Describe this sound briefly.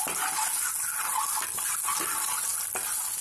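Boiled eggs frying in hot oil with turmeric in a metal pot: a steady sizzle.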